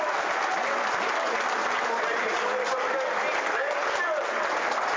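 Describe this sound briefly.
Football crowd cheering and applauding, with voices shouting among the noise.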